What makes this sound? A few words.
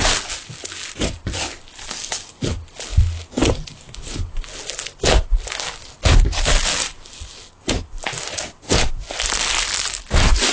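slime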